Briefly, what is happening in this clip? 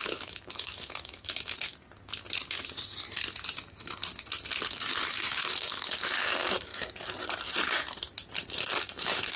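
Paper takeaway bag crinkling and rustling as it is handled and opened by hand, in irregular crackly bursts.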